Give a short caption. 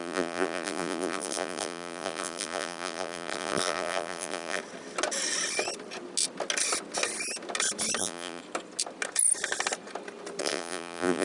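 Clinks, clicks and knocks of hand tools and metal parts being worked on a lathe's motor and pulleys.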